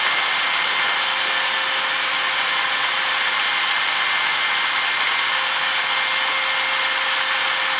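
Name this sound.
drill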